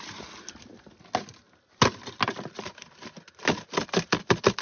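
A small container caked with wet sand being knocked again and again against the stone ground to empty out the silt cleared from a spring well. The knocks speed up into a quick run near the end.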